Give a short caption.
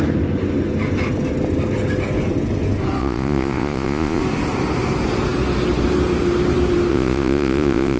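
Heavy diesel truck engines running.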